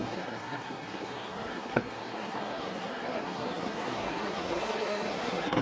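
Aerial firework shells bursting with sharp bangs, three in all: one right at the start, a fainter one about two seconds in, and a louder one near the end, over a steady rushing background noise.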